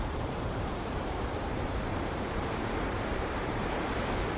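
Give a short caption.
Sea waves washing with wind.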